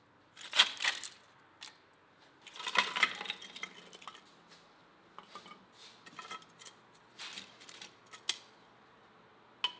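Split wooden kindling sticks clacking against each other and knocking on the stone floor of a wood-fired oven as they are laid down, in a couple of quick clusters about a second and two and a half seconds in, then scattered single knocks.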